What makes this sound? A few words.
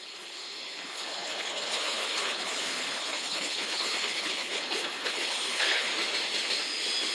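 freight train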